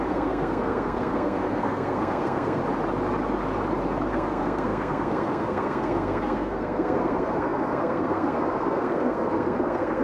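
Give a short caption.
Steady rushing and bubbling of water from aquarium filters and air pumps running in many tanks. The noise shifts slightly in tone a few times as the shots change.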